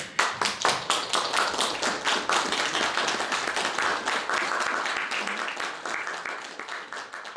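Audience applauding. The clapping starts abruptly, goes on steadily and thins out near the end.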